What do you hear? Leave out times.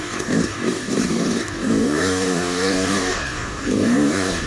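Yamaha YZ250 two-stroke dirt bike engine, freshly rebuilt top and bottom end, being ridden hard on a trail.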